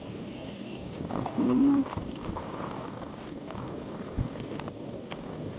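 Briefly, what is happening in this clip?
A pot of water heating to a boil over a campfire: a steady bubbling hiss with scattered crackles and pops from the fire.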